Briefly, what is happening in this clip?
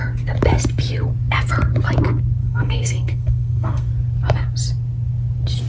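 A person whispering in short bursts over a steady low electrical hum.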